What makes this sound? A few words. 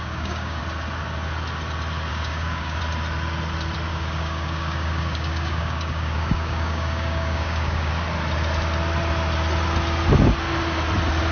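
tractor engine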